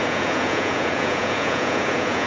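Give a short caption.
Steady cockpit noise of an airliner on final approach.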